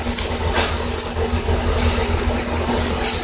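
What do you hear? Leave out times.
Young Cuban grassquits calling.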